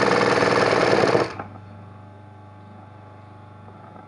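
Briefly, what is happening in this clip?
Sewing machine stitching fast in free-motion embroidery, running in long steady bursts.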